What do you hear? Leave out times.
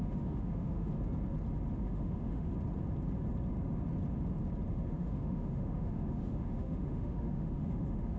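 Airbus A320 cabin noise while taxiing: a steady low rumble with several steady engine whine tones from the jet engines at low power.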